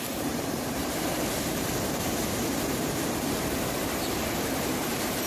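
Ocean surf washing in around concrete pier pilings: a steady rush of waves, with a low rumble of wind on the microphone.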